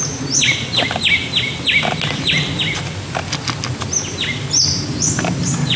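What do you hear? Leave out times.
Wild birds calling in bushland.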